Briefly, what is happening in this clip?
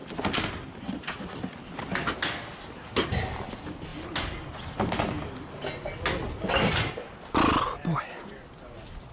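Handling noise of a man clambering out of a trailer packed with bags, bedding and clothes: rustling and scattered knocks and clatters, with indistinct voices now and then.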